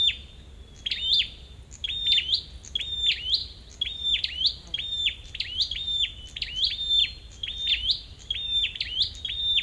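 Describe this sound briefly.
Flowerpecker (the red-headed 'chim sâu đầu đỏ') calling.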